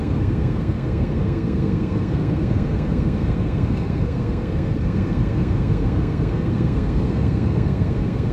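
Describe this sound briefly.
Steady cabin noise of an Airbus A320-232 on final approach, heard inside the cabin from a seat beside the wing: an even low rumble of airflow and engines that does not change.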